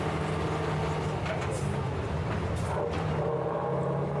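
Tatra 813 8x8 military truck's diesel engine running with a steady low note as the truck drives past over sandy ground.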